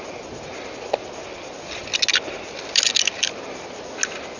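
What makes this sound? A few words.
branches rustling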